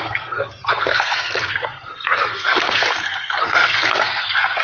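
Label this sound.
water splashing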